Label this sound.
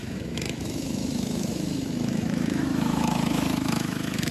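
mini bike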